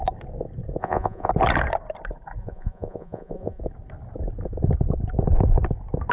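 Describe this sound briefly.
Underwater sound picked up through a diving camera's housing: muffled water noise with gurgling and bubbling from the diver's movements, broken by several sharp knocks against the housing and spear gear.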